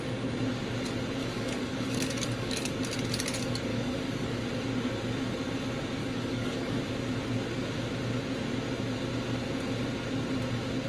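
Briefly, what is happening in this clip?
Steady low machine hum, unchanging throughout.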